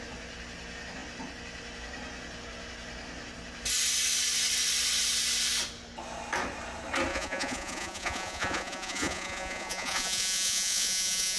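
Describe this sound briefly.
Haas EC-630 horizontal machining center's side-mount tool changer cycling.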